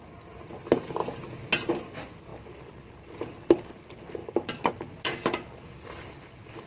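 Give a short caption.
Spatula stirring pork pieces in an aluminium stockpot, scraping and knocking against the pot's sides, over a faint steady sizzle of the meat frying on medium heat.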